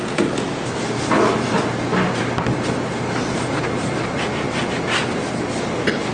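Food-stall working noise: a steady low hum under a noisy background, with scattered knocks and clicks, the sharpest about two and a half seconds in.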